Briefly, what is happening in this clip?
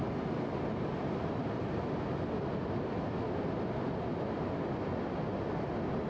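Pacific Ocean surf breaking on the beach: a steady, even rushing noise with no pauses and no single wave standing out.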